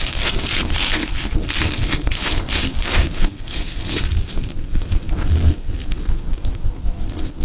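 Tall dry grass and brush swishing and crackling against a moving person, in a run of rustling swishes about one a second that weaken in the second half, with dull low thuds of footsteps underneath.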